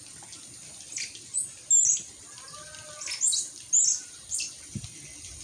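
Small birds chirping: a scattered run of short, high, sharp calls, about seven in all, the loudest about one and a half seconds in.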